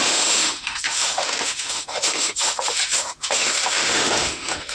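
Thin plastic sheet rustling and crinkling as hands spread and smooth it flat, with many small crackles; the sound starts suddenly.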